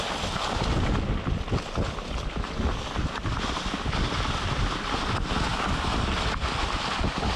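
Wind buffeting the microphone of a mountain bike on a fast descent, over a steady rumble of tyres rolling through dry fallen leaves on a dirt trail, with scattered clicks and knocks of the bike rattling over bumps.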